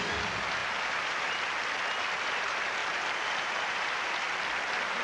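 Studio audience applauding steadily as the host is introduced and comes on stage.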